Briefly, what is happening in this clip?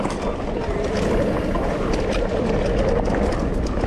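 Riding noise from a mountain bike on a rough trail: a steady low rumble of wind on the microphone, with tyre noise and frequent small knocks and rattles from the bike.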